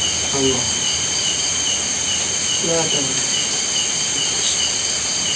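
Crickets chirping in a steady, even rhythm of about three chirps a second, with a continuous higher insect trill above. Twice, about half a second in and again two and a half seconds in, a short low sound slides down in pitch.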